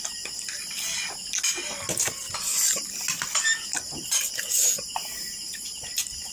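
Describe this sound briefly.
A spoon clinking and scraping on a plate, in scattered sharp clicks, while someone eats rice and chicken. Crickets chirp steadily in the background, with a few short chirps from another animal now and then.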